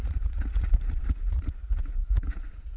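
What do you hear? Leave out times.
Running footsteps through heather and rough grass: an irregular run of quick footfalls with the rustle of the vegetation, over a heavy low rumble on the microphone.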